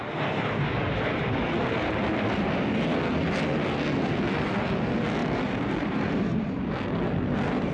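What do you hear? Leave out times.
Jet noise from an F-15SG fighter's twin engines as it flies past.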